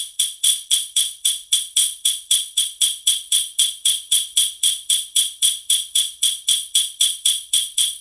Sound effects > Other
Glass applause 6
applause, cling, clinging, FR-AV2, glass, individual, indoor, NT5, person, Rode, single, solo-crowd, stemware, Tascam, wine-glass, XY